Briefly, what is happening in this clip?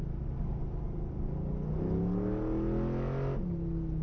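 The wagon's 430-cubic-inch LS V8 running hard on a road course.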